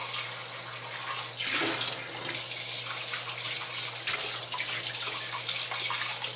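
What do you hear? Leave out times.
Kitchen faucet running into a stainless steel sink while the black plastic filter basket of a Black & Decker coffee maker is rinsed and scrubbed by hand with a sponge.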